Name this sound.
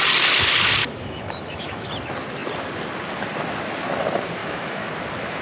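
rushing water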